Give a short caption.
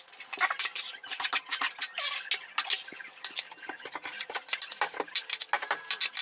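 Sped-up drywall taping: a metal taping knife scraping and tapping across joint compound and paper tape on a drywall joint, heard as a dense, irregular run of short scrapes and clicks.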